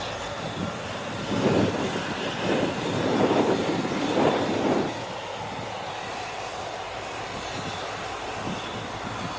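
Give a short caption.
Twin jet engines of a Boeing 777 airliner running at low thrust as it taxis.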